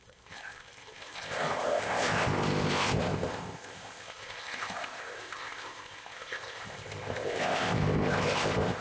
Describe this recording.
Iles du Frioul (Marseille), entre les rochers...